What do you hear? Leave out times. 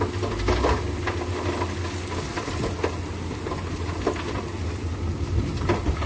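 Heavy diesel earthmoving machinery running steadily, with frequent metallic clanks and knocks and the scrape and clatter of stone.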